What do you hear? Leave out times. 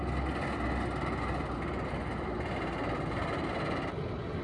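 Rocky Mountain Construction hybrid roller coaster train running the circuit on a test cycle.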